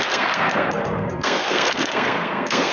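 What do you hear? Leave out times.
Lee-Enfield No4Mk1 bolt-action rifle, sporterized, firing rapidly.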